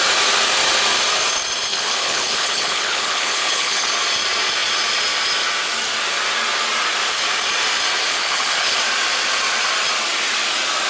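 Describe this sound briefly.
Angle grinder running at full speed with its disc cutting into a wall along a marked circle, a steady loud grinding noise that dips slightly a couple of times as the disc is moved.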